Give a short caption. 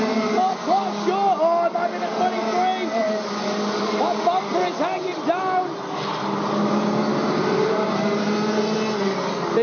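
A pack of Rotax Max 125 karts, single-cylinder two-stroke engines, racing past together. Many engines overlap, each one's pitch rising and falling as the karts ease off and accelerate through the corners.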